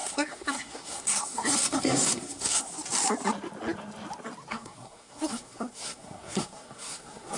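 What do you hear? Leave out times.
A flock of domestic ducks quacking continuously in many short, overlapping calls as they crowd round to be fed.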